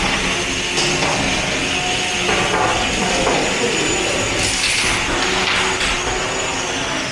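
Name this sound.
combat robot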